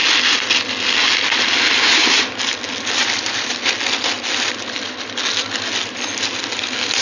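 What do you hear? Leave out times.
Foam packing sheet and plastic wrap rustling and crinkling as a fan heater is lifted out of its cardboard box and unwrapped by hand.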